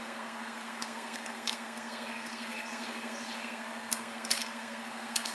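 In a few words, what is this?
bird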